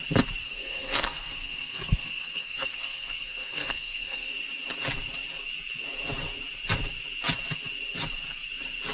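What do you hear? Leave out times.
Steady high-pitched drone of rainforest insects, with irregular footsteps knocking and scuffing on the stones of a dry riverbed.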